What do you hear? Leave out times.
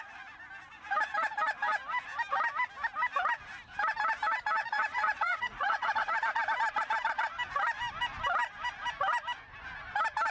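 A large flock of snow geese calling overhead: a dense, continuous chorus of high, rapid honks, with a few Canada geese among them.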